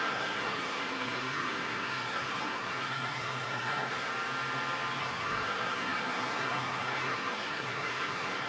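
Quadcopter drones hovering, their rotor whir mixed with steady humming tones from fan-blown accordion reeds mounted on them, which together sound a chord built on fifths. The tones hold steady throughout, with the pitches shifting slightly as the drones move.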